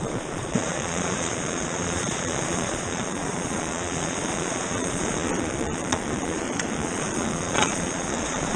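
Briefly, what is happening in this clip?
Whitewater rapids on a river, heard from a kayak running them.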